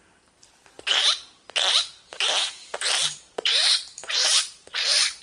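A person makes short, squeaky, hissing calls again and again, about one every 0.6 s, to lure a cat down.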